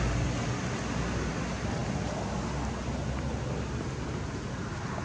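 Steady hiss of outdoor background noise, with a low rumble that fades about half a second in.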